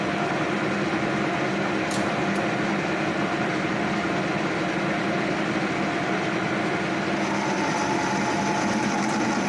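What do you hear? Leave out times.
Centre lathe running at 550 rpm, a steady machine hum with several steady tones.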